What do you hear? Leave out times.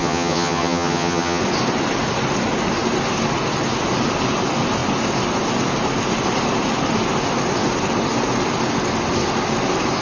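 Heavy rain falling steadily, with runoff pouring off the roof edges and splashing below.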